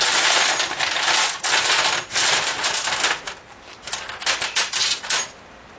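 Steel bolts rattling and clattering onto a metal bench top in two long bursts, then several separate clinks as single bolts are set down.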